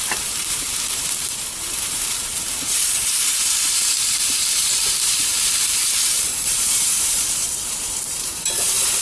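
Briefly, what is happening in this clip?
Bean sprouts, cabbage and onion sizzling steadily in a cast-iron skillet on a tabletop gas burner, with a few light clicks.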